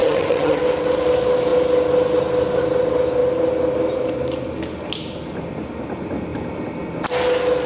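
Two-roll rubber mill running with a steady whine while rubber compound is worked on its rolls. The whine fades for a couple of seconds past the middle and comes back with a click near the end.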